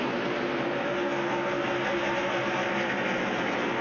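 Pack of NASCAR Nationwide Series stock cars running at racing speed, their V8 engines blending into one steady, even drone.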